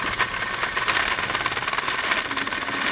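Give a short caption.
Cordless drill running under load, boring a 3/4-inch bit through a rusty steel fence post.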